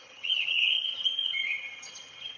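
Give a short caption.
Orange-headed thrush singing.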